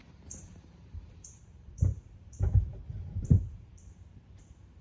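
A small bird chirping over and over, short high chirps about twice a second. A few dull low thumps, the loudest sounds, come about two to three and a half seconds in.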